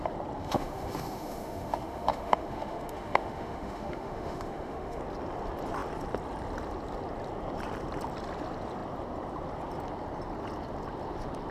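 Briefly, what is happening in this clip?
Steady rush of a strong river current around the wading angler.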